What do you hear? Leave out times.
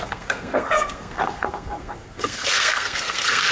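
Water sloshing and splashing in a plastic bucket as seeds are swished by hand in a mesh bag.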